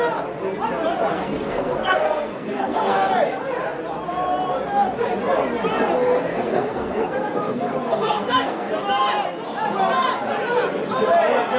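Many overlapping voices chattering and calling out at once, with no single clear speaker.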